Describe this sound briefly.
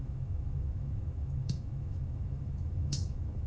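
Wago lever connectors clicking as their levers are snapped shut on stripped wires: a few sharp clicks.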